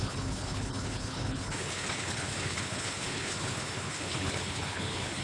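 A riverboat's engine hums steadily under the rush of water along the hull. About two seconds in, the sound cuts to an even rushing hiss of the churning wake, and the engine hum drops away.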